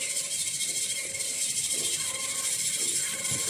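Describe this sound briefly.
Band saw of a manual tissue-roll cutting machine running, its blade slicing through toilet-paper and kitchen-towel logs: a loud steady high hiss with a few steady whining tones.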